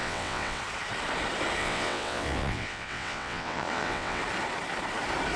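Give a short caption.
Skis running and scraping over packed, groomed snow on a downhill run: a steady rushing hiss.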